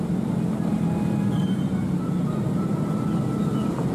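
Airbus A320-200 jet engines passing overhead at a distance, a steady low rumble.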